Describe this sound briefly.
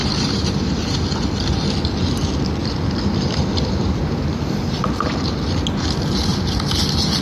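Plastic chip packets rustling and crinkling as macaques handle them, over a steady background hiss.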